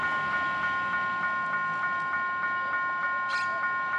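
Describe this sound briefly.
Electric commuter trains on the line, their wheels clacking rhythmically over the rails, with a steady high chord of several tones sounding over them.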